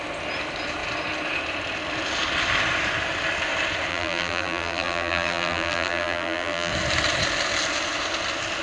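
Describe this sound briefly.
Komatsu tracked excavator's diesel engine running steadily as it clears brush with the attachment on its arm.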